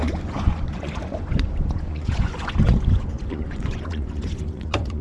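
Steady low rumble of wind on the microphone over water noise around a boat, with a few sharp knocks and clicks, the clearest about five seconds in.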